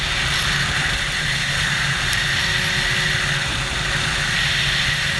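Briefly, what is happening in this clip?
Triumph Daytona 675's inline three-cylinder engine, breathing through an Arrow exhaust, running at a steady cruising throttle with no revving or gear changes. A steady rush of wind and road noise runs underneath it.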